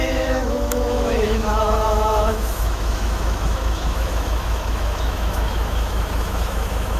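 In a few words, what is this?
vehicle engine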